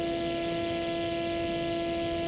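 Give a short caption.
Steady whine of the FPV Maxi Swift's Hacker A30L brushless motor and propeller in flight, heard from the onboard camera over rushing wind.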